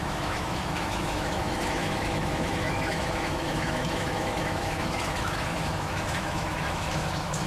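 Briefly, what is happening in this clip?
Water running steadily into a koi tank, with a steady hum beneath it.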